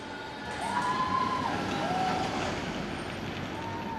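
Steel roller coaster train running along its track, heard from beside the ride. The sound swells about a second in, and three short rising-then-falling tones come through at about one, two and four seconds in.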